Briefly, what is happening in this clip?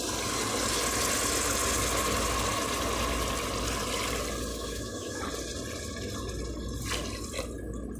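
Water poured into an aluminium pressure cooker of sautéed vegetables.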